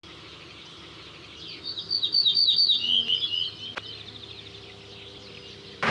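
A songbird singing a fast trill of high, rapidly repeated notes that steps down in pitch partway through, over a faint steady background hiss; a single short click about four seconds in.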